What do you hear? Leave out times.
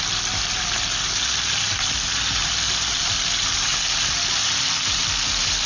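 Curry-marinated chicken pieces shallow-frying in oil: a steady sizzle with a few faint clicks and pops.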